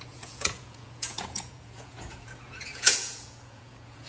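A keycard swiped at a door's card reader, with small clicks and rattles, then a sharp click about three seconds in as a glass entry door is unlatched and pushed open, over a steady low hum.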